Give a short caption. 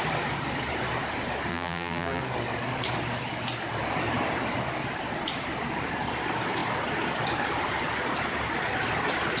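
Heavy rain downpour falling on a paved road and a roof: a loud, steady hiss of rain.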